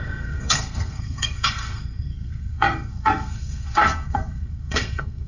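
Ceramic pieces clinking and knocking as they are handled and set down: about eight short taps, some with a brief ring, the loudest about three and a half seconds in, over a faint low hum.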